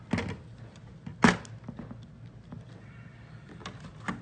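Hard plastic clicks and knocks as a John Deere ExactEmerge reflective seed sensor is slid down into the grooves of the seed meter housing. The loudest is a sharp click about one and a half seconds in, with a few lighter taps after it, over a faint low hum.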